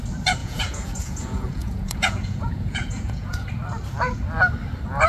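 Waterfowl calling: a run of short calls, several coming close together near the end, over a steady low rumble.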